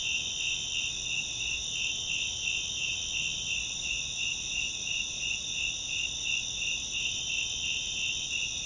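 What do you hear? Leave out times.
Chorus of insects such as crickets: a steady high-pitched trill.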